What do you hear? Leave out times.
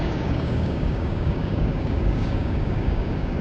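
Steady road and engine noise of a car driving on a city street, heard from inside the car.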